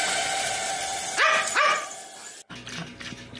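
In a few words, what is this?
dog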